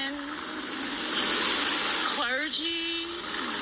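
A woman's slow, emotional speech, a few long drawn-out syllables with pauses between them, over a steady rushing background noise.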